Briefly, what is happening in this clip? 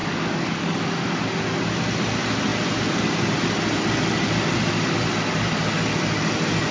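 Steady drone of engine-driven machinery running on a city street, a constant low hum with a wash of noise over it.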